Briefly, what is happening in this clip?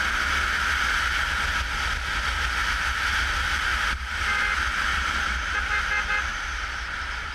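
Steady wind rush over the camera microphone and the engine of a Honda CBR motorcycle running at road speed.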